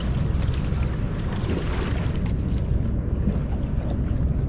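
Steady low rumble of wind on the microphone over a small boat on open sea, with a few faint ticks.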